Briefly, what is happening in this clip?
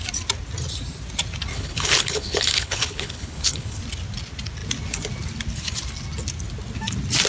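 Leaves and twigs rustling and crackling in scattered bursts.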